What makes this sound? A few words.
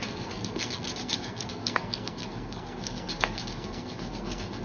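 nail file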